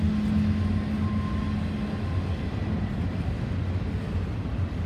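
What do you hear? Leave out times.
Double-stack intermodal container cars rolling past at speed: a steady rumble of steel wheels on rail.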